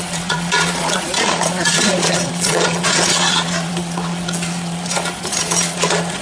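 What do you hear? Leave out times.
A metal spatula stirs and scrapes in a steel pot as onion and masala fry in oil, with sizzling and repeated clinks and knocks on the pot.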